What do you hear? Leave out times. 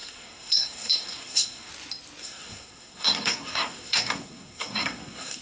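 Metal parts and hand tools clinking and scraping during hand work on a truck's front suspension.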